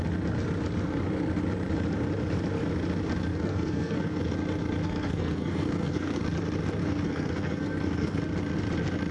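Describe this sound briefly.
Small boat's outboard motor running steadily under way, a constant engine drone over the rush of water.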